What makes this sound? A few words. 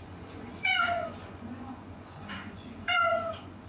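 cat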